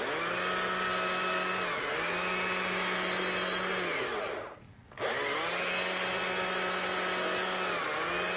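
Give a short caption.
Stihl two-stroke chainsaw with a narrow carving bar running at high revs while cutting into a wooden bear's face.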